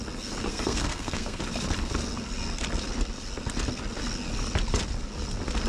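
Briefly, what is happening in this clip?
Mountain bike being ridden over rocky singletrack, heard on a GoPro: continuous tyre and wind noise with frequent rattles and knocks from the bike over the rock.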